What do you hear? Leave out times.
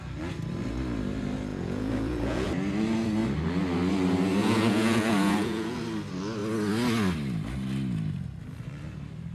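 Supermoto motorcycles' single-cylinder four-stroke engines revving hard, the pitch climbing and falling again and again as the riders work the throttle and shift through corners.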